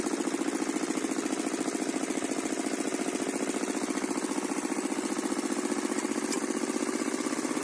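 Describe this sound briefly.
Kirloskar diesel engine running.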